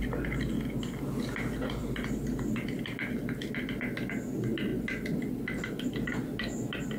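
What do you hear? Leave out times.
Wooden stirring stick clicking and tapping against the inside of a small drinking glass as a drink is stirred: many faint, irregular clicks.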